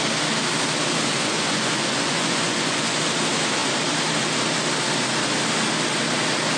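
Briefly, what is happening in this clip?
Pressure washer spraying a concrete floor: a loud, steady hiss of the water jet with a low steady hum underneath.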